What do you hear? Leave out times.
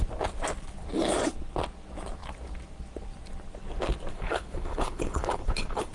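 Close-miked eating: crisp, crunchy chewing of kimchi, many short crackling crunches in quick succession.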